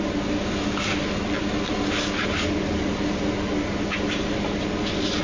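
A few faint scratches and clicks of T-pins being pushed through a stretchy wig cap into a mannequin head, over a steady low hum.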